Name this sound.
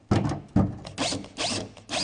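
cordless drill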